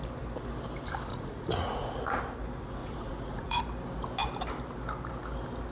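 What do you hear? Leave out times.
Soju poured into a glass, with several sharp glass clinks of bottle and glass on each other and the table.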